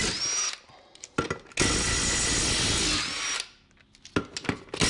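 Power tool spinning out the rear wheel bolts: a short burst at the start, then a longer run of about a second and a half from about two seconds in, each opening with a rising motor whine. A few light metallic clicks follow near the end.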